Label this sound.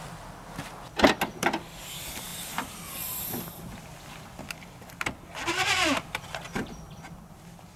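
car door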